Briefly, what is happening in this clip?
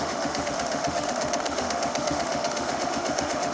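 Domestic sewing machine running steadily while free-motion quilting, the needle stitching at a rapid, even rate over a steady motor hum.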